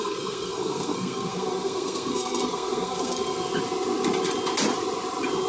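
Hyundai Robex 215 crawler excavator's diesel engine and hydraulics running under load as the loaded bucket swings over a tipper truck, with a sharp metallic clank near the fifth second. A faint high beep repeats about once a second.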